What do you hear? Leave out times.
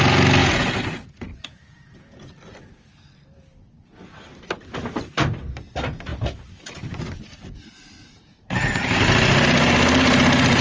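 Jigsaw with its base removed, running steadily as it cuts through a fiberglass sailboat cabin top.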